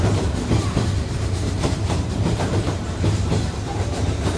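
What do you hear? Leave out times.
A JR West 201 series electric train rolls into the platform close by, slowing to stop, with a steady loud rumble of wheels and running gear.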